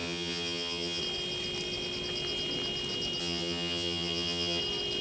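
Insects trilling steadily in a rapid, high-pitched pulse, over a steady low hum.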